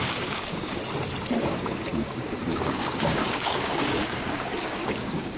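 Gentle trickling and lapping of river water, with soft irregular sloshes, under a steady high thin whine.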